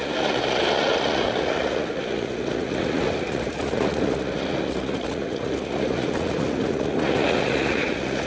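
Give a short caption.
Wind rushing over the microphone of a camera carried by a skier going downhill, with the hiss of skis sliding on hard-packed snow.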